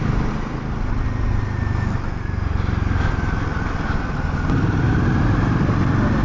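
Royal Enfield Himalayan 450's single-cylinder engine running steadily as the motorcycle is ridden along, with a continuous low rumble of engine and road noise.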